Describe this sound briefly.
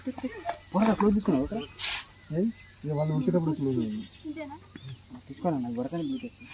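Voices talking in short bursts over a steady, high-pitched drone of insects.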